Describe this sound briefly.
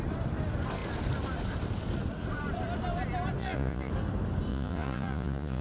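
Heavy wind rumble on the microphone.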